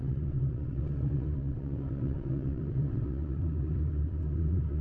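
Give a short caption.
Steady low rumble of a car driving on a wet road, heard from inside the cabin: engine and tyre noise.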